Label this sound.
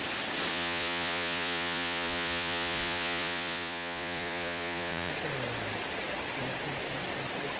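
waterfall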